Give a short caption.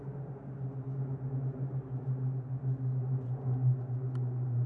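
Three single-engine propeller aircraft flying overhead in formation, a steady low engine-and-propeller drone.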